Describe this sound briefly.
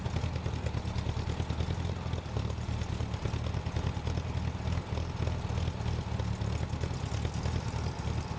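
Triumph TR6's straight-six engine idling with a steady low note, its revs rising and falling a few times.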